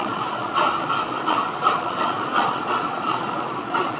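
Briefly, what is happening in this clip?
Steady, choppy static hiss from a ghost-hunting 'black box' spirit device, with no clear voice in it.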